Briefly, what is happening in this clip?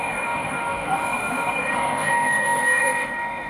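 Union Pacific 4014 Big Boy steam locomotive getting under way: a steady high tone is held throughout over the noise of the engine.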